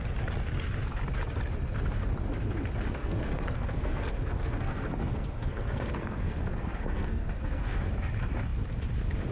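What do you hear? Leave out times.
Wind buffeting the microphone of a Deviate Claymore mountain bike descending a gravel and rock trail, with tyres crunching over loose stones and the bike rattling and knocking over bumps.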